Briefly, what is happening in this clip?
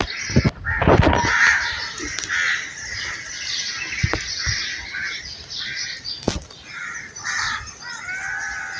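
Birds calling over and over, with harsh, caw-like calls, broken by several sharp knocks and thumps.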